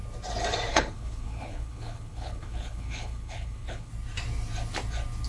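Light metallic clicks and faint ticking from a hand tool working on the end of a lathe's cross-slide screw, a few separate clicks with a quicker run of small ticks in the middle.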